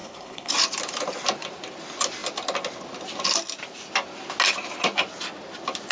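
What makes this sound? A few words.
drill press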